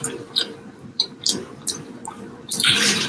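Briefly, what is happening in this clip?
Close-up mouth sounds of people eating cheese-stuffed garlic breadsticks: faint scattered chewing clicks and lip smacks.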